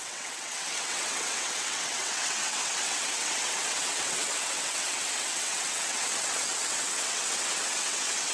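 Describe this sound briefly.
Ocean surf breaking on a sandy, rocky beach.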